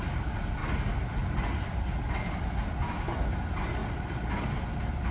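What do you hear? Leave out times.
GE 25-ton diesel locomotive idling with a steady low rumble while it turns slowly on a railroad turntable.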